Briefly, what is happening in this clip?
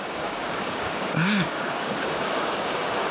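Creek water rushing over a shallow rocky riffle, a steady even rush.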